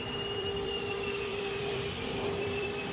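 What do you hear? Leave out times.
Freedom Machine Tool CNC router running, its spindle giving a steady whine over a constant rushing machine noise.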